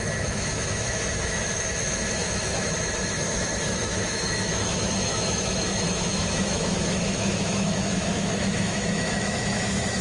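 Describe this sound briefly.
Jet aircraft engines running, a steady drone with a thin high whine and a low hum, holding level without building or fading.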